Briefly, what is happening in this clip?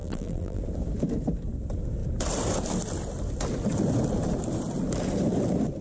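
Kayak hull pushing through thin skim ice: a loud, continuous crunching and crackling as the ice breaks against the boat.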